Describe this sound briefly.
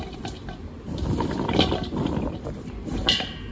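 Freshly chopped butterbur root pieces rustling and clicking against a stainless steel bowl as a hand stirs through them, in several short bouts.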